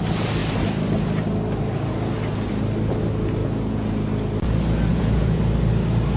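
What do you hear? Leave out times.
Sailboat's auxiliary engine running steadily under power.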